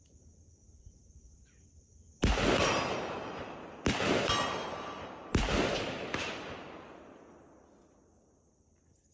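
Three rifle shots from a 5.56 mm Recce-style (Mk12-type) semi-automatic rifle, about a second and a half apart, each followed by a long echo dying away over a couple of seconds.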